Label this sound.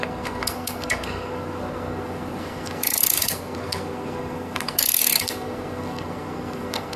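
power tool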